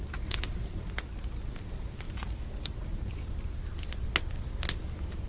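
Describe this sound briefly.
Wood fire crackling, with irregular sharp pops over a low steady rumble.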